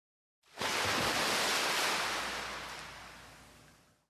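A rush of water like a breaking wave, starting suddenly just under a second in and fading away slowly over the next three seconds.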